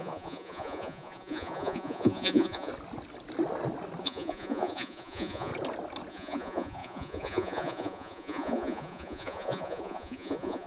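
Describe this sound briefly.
Water gurgling and splashing along the hull of a small paddled boat under way, with irregular splashes from the paddle. There is no engine sound.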